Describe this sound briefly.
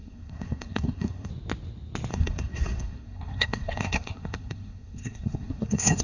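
Small wood fire crackling in a folding metal twig stove, with irregular sharp snaps.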